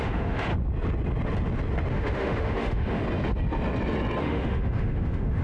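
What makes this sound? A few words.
steam train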